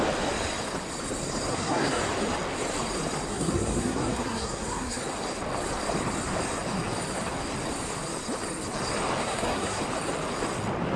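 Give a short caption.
Sea waves splashing and churning just below, with a steady rush of wind on the microphone.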